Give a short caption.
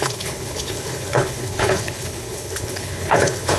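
A plastic spoon stirring thick, saucy macaroni and cheese in a baking dish: soft wet squelches, with scattered light knocks of the spoon against the dish.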